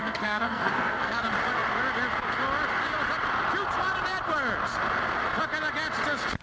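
Arena crowd noise with a commentator's voice in an off-air TV broadcast recording. A little before the end there is a click, and the sound drops out for about half a second, leaving only a low hum.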